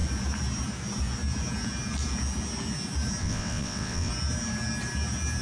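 Low, steady background hum with a faint high whine over it, and a couple of faint clicks.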